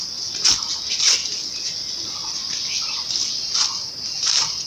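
A steady high insect chorus with a few sharp knocks and scuffs, four in all, from people in rubber slides climbing up onto a large tree stump.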